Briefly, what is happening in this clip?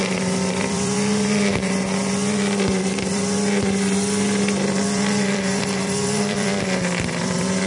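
STIHL FS200 two-stroke brush cutter running steadily at high revs, its line trimmer head cutting grass. The engine pitch wavers slightly as the head is swept to and fro.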